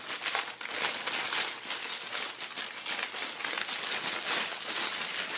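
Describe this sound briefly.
Plastic packaging bag crinkling and rustling as it is handled and opened.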